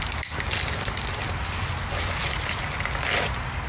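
A pepper plant being pulled up out of garden soil by its roots: a sharp snap about half a second in and a fainter rustle a few seconds later, over a low steady rumble.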